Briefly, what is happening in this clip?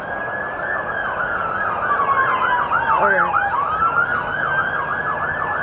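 Police car sirens passing.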